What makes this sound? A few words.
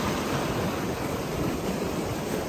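ocean waves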